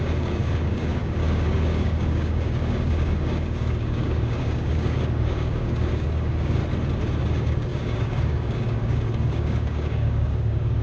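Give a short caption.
Remos GX light aircraft's Rotax 912 engine and propeller droning steadily, heard inside the cockpit.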